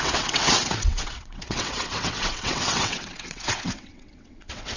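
Parcel packaging crinkling and rustling as it is opened and handled, loudest over the first three seconds and quieter after that.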